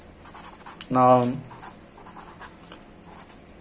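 Red marker pen writing on paper, faint scratchy strokes, with a man saying the single word "noun" about a second in.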